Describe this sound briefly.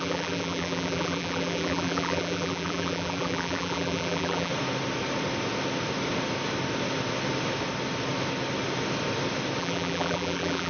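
Single-engine propeller airplane heard from inside the cabin in flight: the engine and propeller drone steadily under a constant rush of air.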